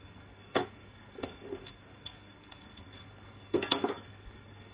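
Small plastic Playmobil figure parts clicking and tapping against each other as they are handled and pressed together: a scattering of short clicks, loudest in a quick cluster about four seconds in.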